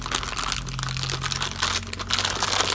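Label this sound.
plastic bag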